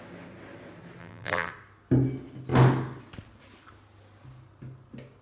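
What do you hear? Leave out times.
Lifting a phone out of a container of hot water and handling it.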